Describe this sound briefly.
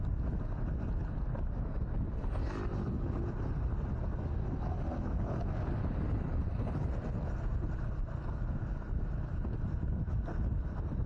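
Loud wind buffeting an action camera's microphone on a moving motorcycle, over the low running of the motorbike and its tyres on the road.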